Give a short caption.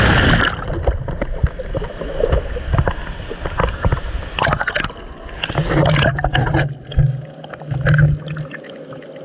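Surf heard from under the water through a submerged camera's housing: a muffled sloshing and gurgling.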